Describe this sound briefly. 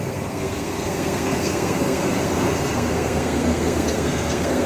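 Caterpillar hydraulic excavator's diesel engine running steadily under work, with a few sharp knocks.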